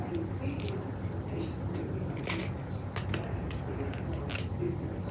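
A Pokémon trading card being torn by hand: a few short crackles and snaps of card stock, the sharpest about two seconds in, over a low steady hum.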